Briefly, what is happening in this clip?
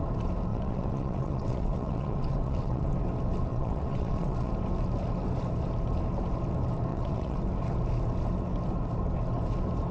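Sailboat's inboard engine running steadily under way, a low, even drone mixed with the wash of water and wind.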